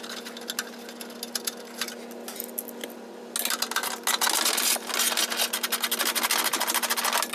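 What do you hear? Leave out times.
Hand ratchet on a socket extension clicking in long runs of rapid clicks as bolts are turned out, with shorter bursts of ticking between.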